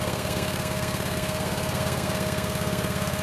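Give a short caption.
Kohler Courage 26 hp twin-cylinder lawn tractor engine running on only one cylinder because one ignition coil is dead, sounding not quite normal.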